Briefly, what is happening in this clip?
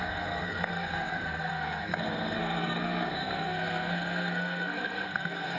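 Chevrolet Camaro race car's ZZ4 small-block V8 heard from inside the cockpit at racing speed, revs rising and falling through gear changes.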